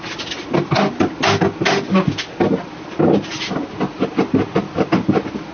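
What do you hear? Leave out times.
Steel bar clamps clinking and rattling as they are set and adjusted on a pine cabinet.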